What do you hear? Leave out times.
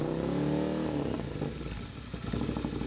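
Ducati Scrambler 803's air-cooled L-twin engine running through an Akrapovic titanium slip-on silencer, idling and being revved repeatedly in short blips.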